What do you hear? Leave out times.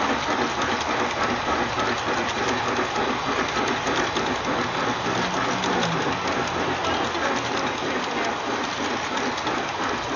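A long string of G-scale model hopper cars rolling past on track, their metal wheels clattering in a steady rapid clicking.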